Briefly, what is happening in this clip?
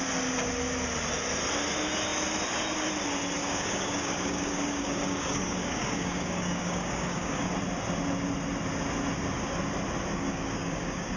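McNeilus Contender front-loader garbage truck maneuvering, its engine pitch rising and falling.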